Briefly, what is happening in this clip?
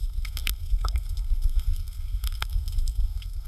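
Water heard through an underwater camera: a steady low rumble with scattered sharp clicks and crackles.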